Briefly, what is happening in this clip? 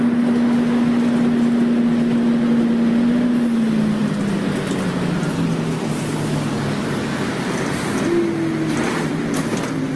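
Volvo B10BLE bus's rear-mounted diesel engine heard from inside the cabin while the bus drives.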